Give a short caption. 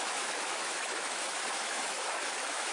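Fast-flowing river rushing steadily: an unbroken hiss of moving water.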